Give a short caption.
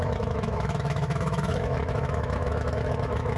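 Two-stroke outboard boat engine idling steadily and loud.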